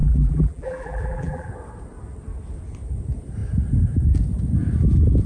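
Wind buffeting the microphone in uneven low gusts, strongest at the start and toward the end. About half a second in, a faint drawn-out pitched call lasts about a second.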